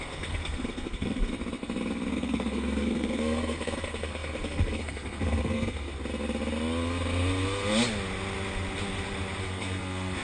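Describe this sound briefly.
Dirt bike engine revving up and down as the throttle opens and closes on a rough trail.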